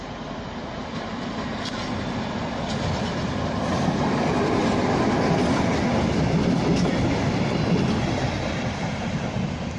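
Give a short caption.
Container freight train rolling past, its wagon wheels clattering steadily over the rails.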